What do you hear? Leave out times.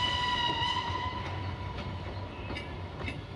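Narrow-gauge carriages rolling past with their wheels clicking sharply over the rail joints.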